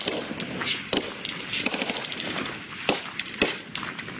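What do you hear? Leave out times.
Scattered small-arms gunfire from several weapons on a live-fire range: irregular shots, a handful of loud close reports standing out among many fainter distant ones.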